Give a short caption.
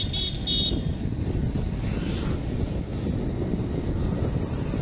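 Wind buffeting the microphone on a moving motorcycle, over a steady rumble of engine and road noise.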